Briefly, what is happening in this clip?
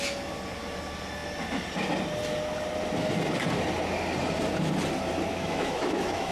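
Onboard running sound of a JR Central 313 series electric train.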